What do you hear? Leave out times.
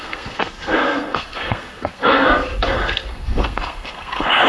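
Footsteps on a rocky trail of stone steps and loose gravel.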